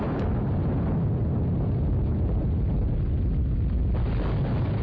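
Heavy rain with rolling thunder, a loud continuous rumble, with a sharp crack about half a second in.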